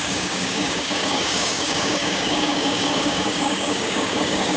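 Pressure washer spraying a jet of water onto a car's exhaust tips: a loud, steady hiss of spray with a faint low hum underneath.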